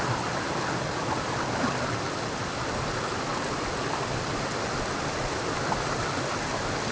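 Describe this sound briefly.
A shallow rocky river rushing steadily over small cascades.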